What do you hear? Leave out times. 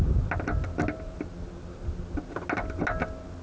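Hand screwdriver driving screws through a solar cable fitting into a van's metal roof.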